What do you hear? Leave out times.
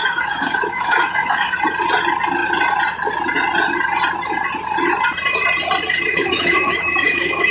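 Truck-mounted borewell drilling rig running as it drills: a steady machine drone with several high, held whining tones, along with slurry gushing from the borehole.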